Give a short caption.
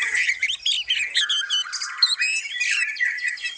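Several caged songbirds chirping and calling at once, a dense mix of quick, overlapping calls.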